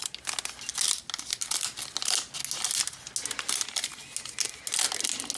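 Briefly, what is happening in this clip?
Foil booster pack wrapper crinkling and tearing as it is handled and ripped open by hand: a dense, irregular run of sharp crackles.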